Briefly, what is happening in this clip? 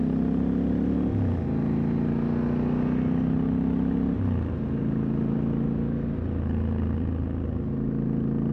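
Triumph Scrambler 1200 XC's 1200 cc parallel-twin engine idling at a standstill.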